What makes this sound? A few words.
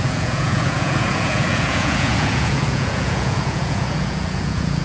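road traffic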